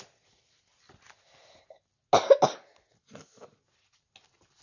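A child coughing two or three times in quick succession about halfway through, with faint taps and rustling from a book being handled.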